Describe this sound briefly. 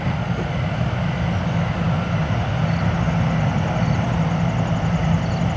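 C-130 Hercules four-engine turboprop running, its engines and propellers droning steadily.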